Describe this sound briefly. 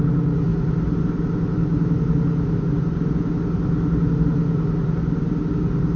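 A narrowboat's engine running steadily at a constant low pitch as the boat moves along the canal.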